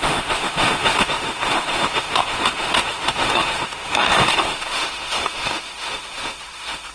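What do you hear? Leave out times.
Juvenile black storks flapping and shuffling on their stick nest: dense crackling and rustling of twigs and wing feathers.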